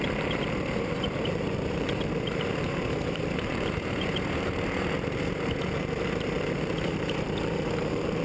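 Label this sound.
go-kart engine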